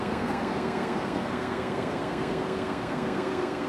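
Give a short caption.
EF81 electric locomotive standing with its machinery running: a steady hum with a constant low tone over an even noise.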